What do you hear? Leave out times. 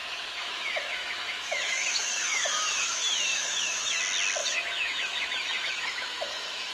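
Dense chorus of birds calling, with many short falling whistled notes.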